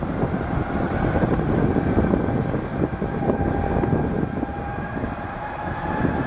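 Airbus A330-200 twin jet engines at takeoff thrust as the airliner rotates and lifts off: a steady low rumble with a faint steady whine over it.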